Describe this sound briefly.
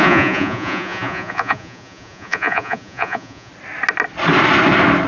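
Chimney inspection camera being lowered down a prefab fireplace's metal flue, its head and push rod scraping and knocking against the metal pipe in rough sliding bursts.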